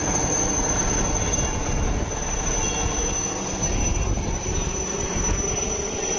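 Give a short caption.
Helicopter flying low overhead: a steady high-pitched turbine whine over a continuous rotor rumble.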